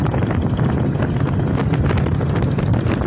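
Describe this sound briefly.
Wind buffeting the microphone on a moving motorcycle, with the bike's engine running steadily underneath.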